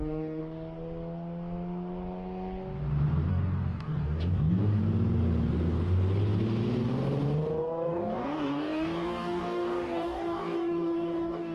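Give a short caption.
Several sports cars accelerating hard away one after another on a wet road, their engines revving up and shifting up through the gears.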